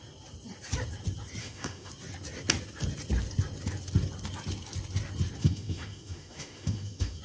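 Irregular quick footfalls and scuffs on a concrete floor, with a few sharp clicks, as a golden retriever puppy runs and plays.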